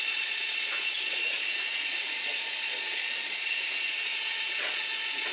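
A few light clicks and knocks of hand work on an outboard motor's mounting, the sharpest about four and a half seconds in, over a steady hiss with a faint high whine.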